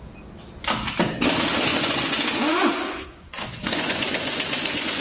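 Impact wrench hammering as it loosens the wheel bolts on the front wheel, in two long bursts with a short pause between.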